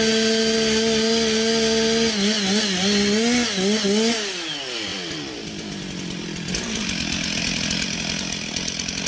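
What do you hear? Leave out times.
Gas chainsaw cutting into the base of a large tree trunk, running at full throttle and sagging in pitch as it bites into the wood.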